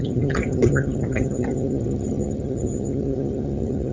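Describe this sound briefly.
Chicken stock pouring from a carton into a measuring cup, with soft trickling and a few drips.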